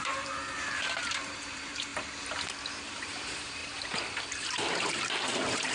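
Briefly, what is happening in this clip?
Water sloshing and splashing as a heap of small fish is washed by hand in a tub, with a few sharp wet slaps of fish.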